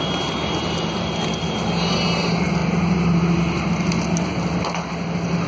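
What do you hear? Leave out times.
Sheep grazing close by.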